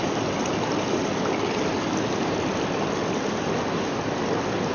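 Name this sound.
water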